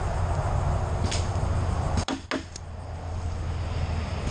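Two sharp paintball pops close to the microphone, about a quarter of a second apart, a little over two seconds in, with single fainter pops of paintball fire before and near the end.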